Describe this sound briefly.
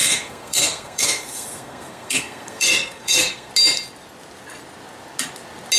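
Hand hammer striking a punch on the anvil to drive a hole through a forged steel knife handle, each blow ringing.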